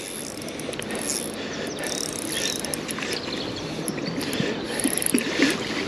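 A small spinning reel's mechanism clicking and whirring steadily while a hooked rainbow trout is played on light tackle.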